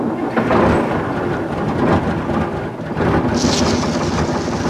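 A truck's engine cold-starting in frost: it catches suddenly and then runs steadily. About three and a half seconds in, the windscreen wipers scrape snow off the glass.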